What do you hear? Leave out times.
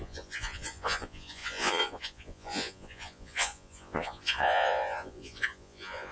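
A person chewing mouthfuls of spicy maocai and rice up close, with many wet mouth clicks and smacks.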